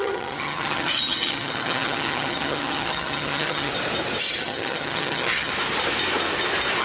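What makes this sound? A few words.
freight train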